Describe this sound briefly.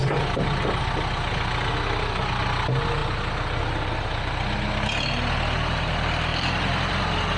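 Compact tractor with a front-end loader running loud and steady under throttle.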